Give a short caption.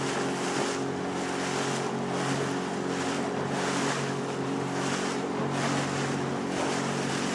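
A small boat's motor running steadily at cruising speed.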